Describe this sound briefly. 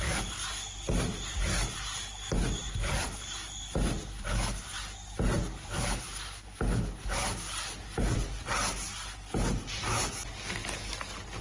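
Steel cleaver chopping layered noodle dough on a wooden cutting board.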